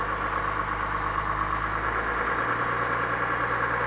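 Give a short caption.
Ford TW-20 tractor's six-cylinder turbo diesel running steadily as the tractor drives, heard from inside the cab.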